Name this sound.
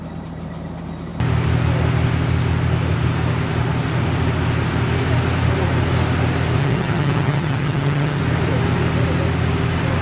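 boat engine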